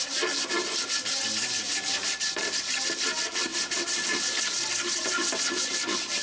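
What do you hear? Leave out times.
Hand-smoothing of small fretwork wooden cut-out figures, an abrasive rubbed over the wood in quick, overlapping scratchy strokes from several pieces at once.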